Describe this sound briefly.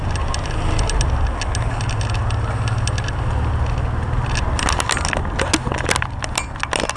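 Riding noise from a moving KMX Cobra trike: a steady low wind rumble on the microphone throughout.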